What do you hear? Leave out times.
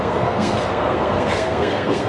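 Alishan Forest Railway narrow-gauge train running steadily.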